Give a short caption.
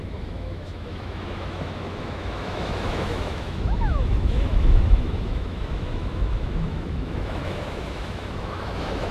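Jet roar from the Blue Angels' F/A-18 Super Hornets flying in formation.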